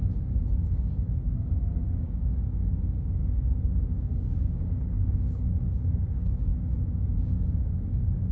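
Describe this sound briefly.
Ship's machinery running: a steady low rumble with a faint high tone above it, and a few faint clicks.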